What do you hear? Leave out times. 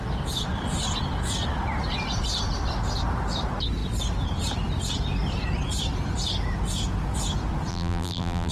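Eurasian tree sparrow nestlings giving begging calls.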